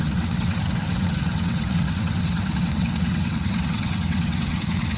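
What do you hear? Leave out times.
North American AT-6D trainers' nine-cylinder Pratt & Whitney R-1340 radial engines idling steadily as the aircraft taxi.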